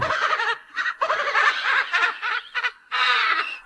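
Laughing in several runs of quick, short repeated bursts with brief pauses between them.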